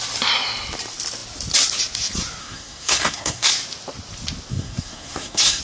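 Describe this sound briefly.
Shovels digging into rocky soil.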